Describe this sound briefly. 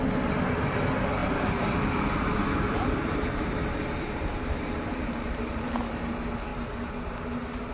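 Class 143 electric locomotive and its double-deck coaches passing close and pulling away, with a steady electric hum from the locomotive's traction equipment over the rolling noise, fading gradually as the train recedes. A couple of low rumbling bursts come later on.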